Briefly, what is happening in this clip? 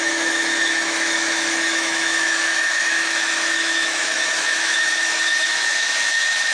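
Metal-cutting band saw machine running steadily, a constant high whine over a lower hum.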